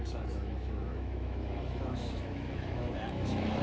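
A faint, off-microphone voice over a steady low outdoor rumble that eases off about two and a half seconds in.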